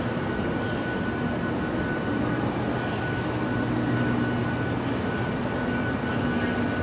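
Steady rumble of an underground metro platform, from air handling and a metro train standing at the platform with its doors open, with a thin steady high whine and a low hum on top.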